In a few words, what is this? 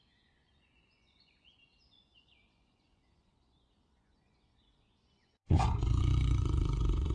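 goat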